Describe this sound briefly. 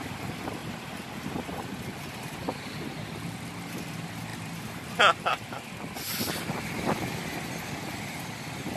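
Steady hum of road traffic and wind noise heard from a moving bicycle.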